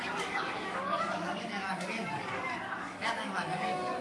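Chatter of several people talking over one another, with no other clear sound.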